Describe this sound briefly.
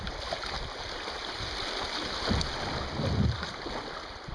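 Shallow river riffles rushing and splashing around a kayak, with wind buffeting the microphone.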